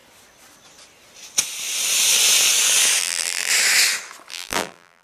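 Diwali anar (flower pot fountain firework) catching with a sharp click about a second in, then hissing loudly as it sprays sparks for about two and a half seconds before dying away. A single sharp pop follows just after.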